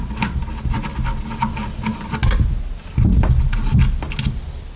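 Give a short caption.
Screwdriver and loose metal parts of a Saiga rifle (an AK-pattern rifle) clicking, scraping and knocking against the rifle and a wooden workbench as screws are backed out during disassembly. Irregular small clicks, with a handful of louder thunks as parts are set down or shifted.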